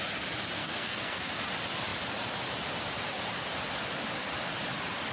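Steady rushing of water.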